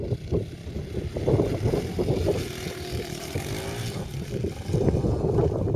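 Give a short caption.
Honda CRF230F dirt bike's four-stroke single-cylinder engine running and revving as it is ridden across grass, its pitch rising and falling with the throttle.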